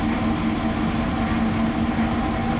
興港北街, Magong City - Ice making factory
In the fishing port, Ice making factory, Ice delivery to large fishing vessels
Zoom H2n MS+XY
Magong City, Penghu County, Taiwan, 23 October 2014, 08:59